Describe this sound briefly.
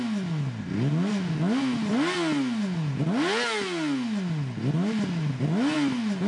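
2014 Yamaha YZF-R6's inline-four engine with a GYTR carbon slip-on exhaust, revved in neutral on the stand.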